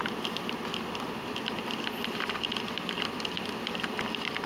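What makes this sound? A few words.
crayfish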